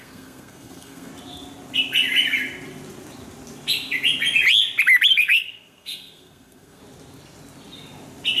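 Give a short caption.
Red-whiskered bulbul singing.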